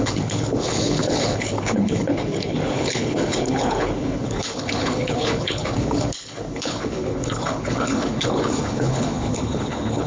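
Eating with the hands: chewing, with scattered small clicks and rustles of fingers working biryani rice on paper plates and dipping into chutney.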